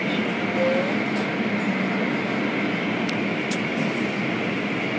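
Automatic car wash's blue soft-cloth strips and water spray beating over the car, heard from inside the car: a steady rushing, churning noise with a faint machine whine and a few light clicks.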